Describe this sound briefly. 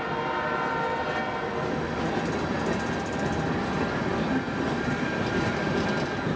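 Loaded freight train of tank cars rolling past, wheels clicking over the rail joints, while a diesel locomotive horn sounds the long-long-short-long grade-crossing signal.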